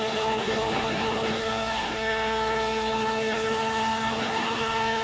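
Bix3 (Bixler 3) RC plane's brushless electric motor and pusher propeller running at a steady throttle, a constant buzzing hum at one pitch over a rush of air, picked up by a camera mounted on the plane.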